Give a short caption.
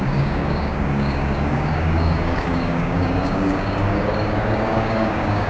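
Street ambience at night.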